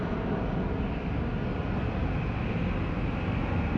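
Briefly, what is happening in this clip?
Jet airliner engines running.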